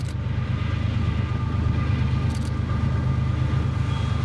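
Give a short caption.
Freight train of covered hopper cars rolling past, with steady high tones over the wheel noise.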